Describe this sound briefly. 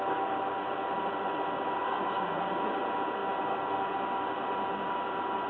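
Steady mechanical hum and hiss with several held tones, unbroken and without any knock or blast.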